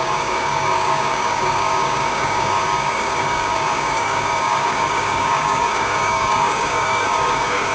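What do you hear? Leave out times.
KitchenAid Artisan stand mixer running steadily on low speed, its flat beater mixing flour into a thick cookie dough: an even motor whine.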